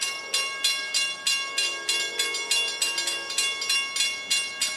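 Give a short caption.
Grade-crossing warning bell ringing continuously in quick, evenly spaced strokes.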